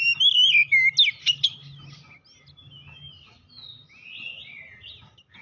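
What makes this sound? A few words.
magpie-robin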